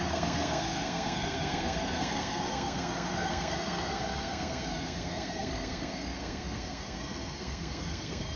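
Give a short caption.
GWR 2800 class 2-8-0 steam locomotive hauling a goods train into a station, with a steady rumble and hiss.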